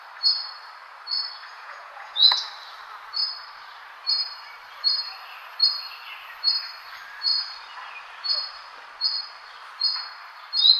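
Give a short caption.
Birdsong.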